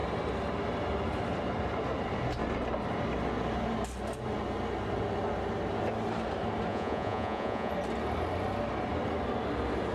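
Toyota forklift engine running steadily, with a brief knock about four seconds in.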